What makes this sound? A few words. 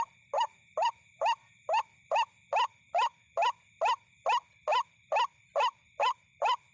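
waterhen call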